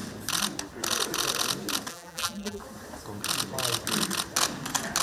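Camera shutters clicking in quick runs of several shots each, many clicks across the few seconds, over a low murmur of voices.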